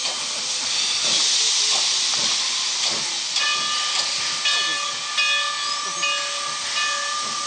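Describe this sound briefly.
Steam whistles of three lumber-company steam locomotives, a 2-8-2T rod engine and three-truck Climax and Heisler geared engines, blowing together. Several pitched whistles sound at once as a chord, with short repeated toots over held notes.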